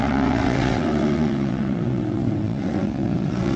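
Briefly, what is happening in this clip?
Dirt-track hobby stock race cars running laps in a race, several engines' tones overlapping and rising and falling as they go around the oval.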